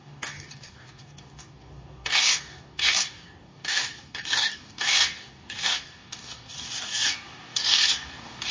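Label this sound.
shovel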